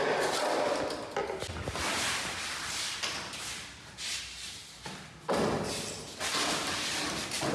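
Handling noise from PVC pipe fittings and cardboard boxes being moved about: a series of short, irregular rustling and clattering bursts. A man's voice starts near the end.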